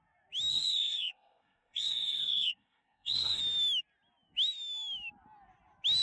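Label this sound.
whistle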